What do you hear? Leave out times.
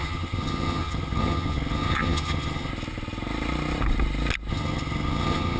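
Enduro motorcycle engine running and revving unevenly as the bike rides over rough ground, with rattling and scraping throughout.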